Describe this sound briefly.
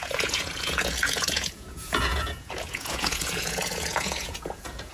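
Milk being poured and ladled into a metal pot, splashing in repeated pours with short pauses between them.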